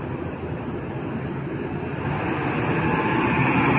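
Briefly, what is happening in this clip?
A convoy of heavy military trucks driving past one after another, engines running and tyres on the road.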